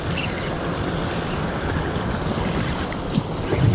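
Steady wash of sea surf breaking against the rocks below, with wind buffeting the microphone.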